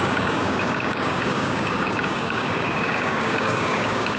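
Steady road traffic noise from motorcycles, auto-rickshaws and cars passing on a busy road, with wind noise on the microphone.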